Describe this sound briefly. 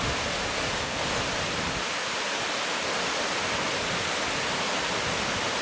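Waterfall pouring down a rock face and cascading over the stream bed: a loud, steady rush of falling water.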